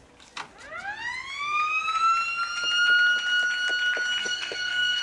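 Stadium motor siren winding up, its pitch climbing for about a second and a half from about half a second in, then holding one steady high tone: the siren that marks the end of a Japanese high-school baseball game.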